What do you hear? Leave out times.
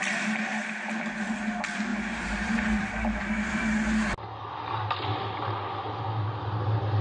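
Ice hockey play heard from beside the net: skates scraping the ice and clicks of sticks and puck over a steady low hum of the rink.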